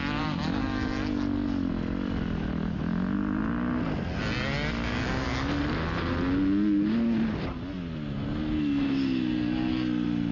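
Motocross bike engine being ridden hard, its revs rising and falling repeatedly with the throttle. The revs climb to a peak about six and a half seconds in, then briefly drop off.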